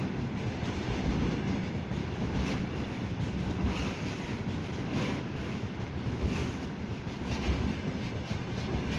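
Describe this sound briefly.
Container freight train's flat wagons rolling past: a steady rumble of steel wheels on the rails with a continual clatter of clicks as the wheels cross rail joints.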